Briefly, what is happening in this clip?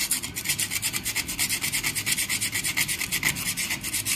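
Sandpaper rubbed quickly back and forth along the edge of an umbrella sewing machine's sheet-steel face plate, rasping in rapid strokes to round off a sharp burr that was cutting the thread.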